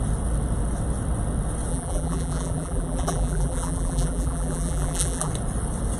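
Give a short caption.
Steady low room hum with a few faint rustles and crinkles of ribbon and deco mesh being handled.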